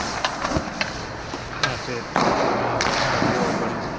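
Ice hockey goalie's skates and pads scraping across the ice in a butterfly slide from post to post, loudest about two and a half seconds in, with sharp knocks of puck and stick on the ice.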